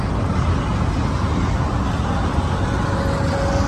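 Battered green chillies (mirchi bhajji) sizzling as they deep-fry in a large iron kadai of hot oil, a steady frying hiss over a constant low rumble.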